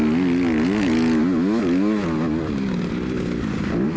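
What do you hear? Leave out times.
Motocross dirt bike engine revving hard and backing off again and again as it is ridden around the track.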